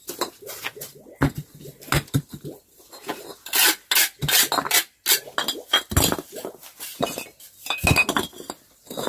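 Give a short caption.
Steel shovel and hand trowels scraping and patting wet cement mix in a shallow trench, with scattered sharp knocks.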